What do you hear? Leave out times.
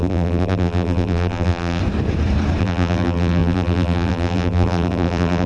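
A Plymouth Duster's 340 small-block V8 and a diesel Dodge pickup rumbling low and steady at the drag strip's starting line.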